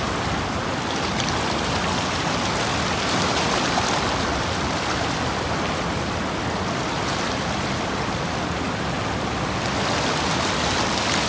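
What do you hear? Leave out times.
A small stream rushing steadily.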